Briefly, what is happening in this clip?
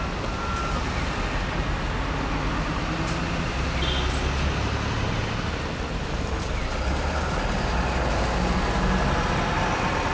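Steady traffic noise from passing road vehicles.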